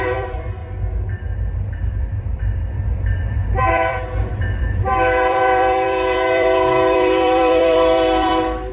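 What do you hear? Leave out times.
Diesel freight locomotive's air horn sounding the grade-crossing signal, several notes at once.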